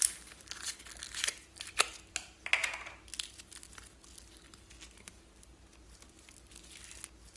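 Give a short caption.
Small plastic slime tubs being handled and opened.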